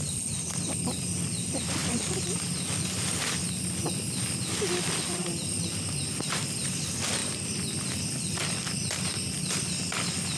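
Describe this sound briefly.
A chorus of insects gives a steady, high-pitched buzzing.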